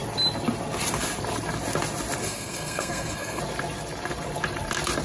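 Saucepan of vegetables boiling with a steady low bubbling hiss. Near the end comes a quick run of sharp crackles as granulated curry is poured from its paper pouch into the pot.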